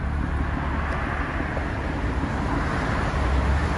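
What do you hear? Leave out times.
BMW M2's turbocharged inline-six idling steadily, an even low engine note with no revving.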